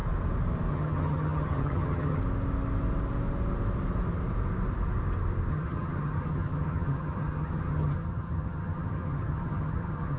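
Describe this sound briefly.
Audi A1 1.6 TDI diesel engine and tyre noise while cruising at expressway speed: a steady low drone.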